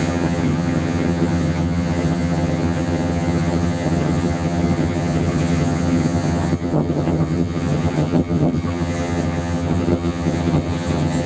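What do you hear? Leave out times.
Steady drone of a car driving at speed, heard from inside the cabin: road and tyre noise with the engine hum underneath, its pitch drifting up and down a little now and then.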